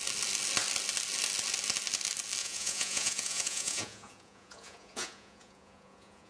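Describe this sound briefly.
Electric arc welding on steel strips.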